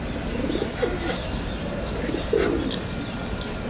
Amsterdam, Nederlands - Egyptian geese
Egyptian goose (Nijlgans in nederlands). Along a quiet canal, two geese are afraid because I'm near.